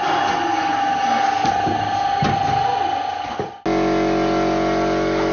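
Three-phase electric motors of a handmade veneer peeling machine running, with a steady whine and scattered knocks and rustling of the veneer sheet. About three and a half seconds in, the sound cuts off abruptly and gives way to a steadier motor hum made of several steady tones.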